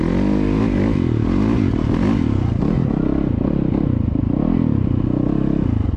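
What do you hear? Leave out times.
Yamaha YZ450FX four-stroke single-cylinder dirt bike engine running at low revs on a trail ride.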